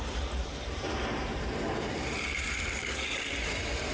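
A loud, steady low rumble with a noisy hiss over it, and a higher hiss joining about two seconds in.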